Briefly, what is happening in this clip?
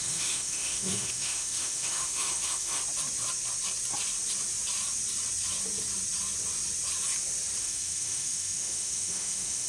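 A hand working a replacement axle bushing into the aluminium axle bore of a Ford 6F35 transmission case.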